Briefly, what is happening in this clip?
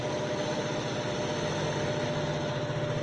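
Diesel locomotives CLF2, 4908 and CLP9 hauling a loaded grain train: their engines run steadily.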